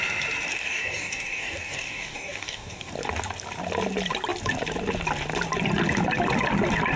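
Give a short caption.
Scuba diver breathing through a regulator underwater: three long bursts of exhaled bubbles gurgling, alternating with quieter inhalations through the regulator that carry a faint whistling tone.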